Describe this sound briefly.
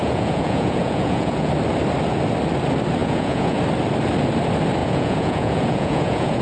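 Wind rushing over a camera carried on a light aircraft in flight: a loud, steady roar of airflow with no clear engine note.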